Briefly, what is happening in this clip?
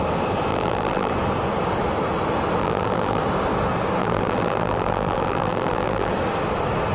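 Jet engine noise from a Boeing 737-800's CFM56 engines as the aircraft arrives: a steady rushing sound.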